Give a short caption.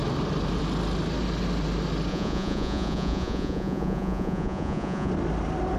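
Go-kart engines running steadily as the karts roll around the track, heard from the driver's seat of one kart.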